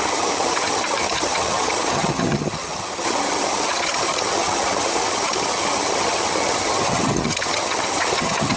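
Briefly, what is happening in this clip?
Steady rushing of falling water from a nearby waterfall, with scattered light clicks and a few brief low rumbles.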